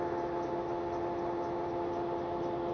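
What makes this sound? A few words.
forage harvester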